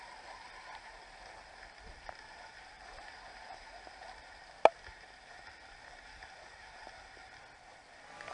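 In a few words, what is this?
fishing reel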